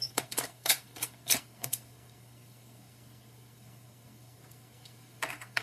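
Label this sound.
screwdriver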